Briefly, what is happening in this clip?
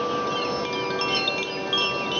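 Koshi chime, a bamboo tube with tuned metal rods inside, swayed by hand so the clapper keeps striking the rods: a constant stream of overlapping clear ringing tones.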